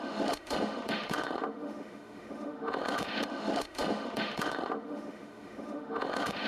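Experimental sound-art loop: clusters of sharp clicks and crackles over a dense, noisy layer, swelling and fading and repeating about every three and a half seconds.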